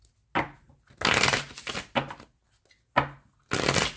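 A deck of tarot cards being shuffled by hand in several short bursts, with brief pauses between them.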